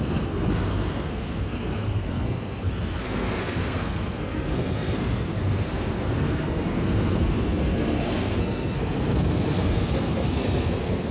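Sea surf washing against the shore, mixed with wind rumbling on the microphone; the noise swells and eases.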